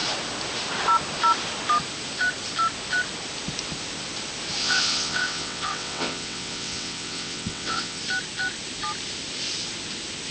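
Smartphone dialer keypad tones: thirteen short, faint DTMF beeps, each a pair of tones, as the digits 00 1 323 634 5667 are keyed in. They come in three runs of six, three and four, with pauses of about two seconds between.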